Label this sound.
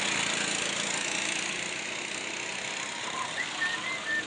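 go-kart engine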